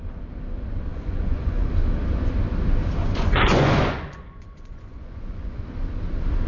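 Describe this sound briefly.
Ruger AR-556 MPR, a 5.56 NATO AR-15 rifle, fired semi-automatic in slow single shots: about seven sharp reports.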